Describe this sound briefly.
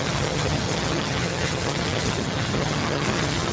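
Wind buffeting the phone's microphone over the rush of open-sea waves along a moving motorboat's hull, in gusts, with a low engine hum underneath.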